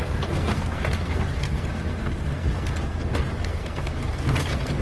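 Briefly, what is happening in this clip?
Car driving slowly over a broken, potholed road, heard from inside the cabin: a steady low rumble of engine and tyres with scattered knocks and rattles as the car jolts through the holes.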